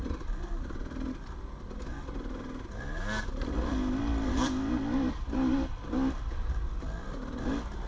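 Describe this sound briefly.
Honda dirt bike's engine revving up and down over and over as it is ridden along a rough trail, with sharp knocks and clatter from the bike over the ground.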